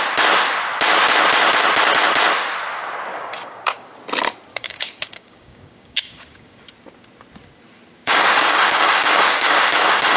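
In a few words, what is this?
rifle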